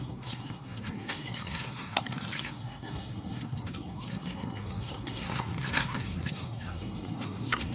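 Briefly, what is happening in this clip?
Dry sand-cement block crumbled by hand, its grit trickling into a tub of water as a steady stream of small crackles and crunches.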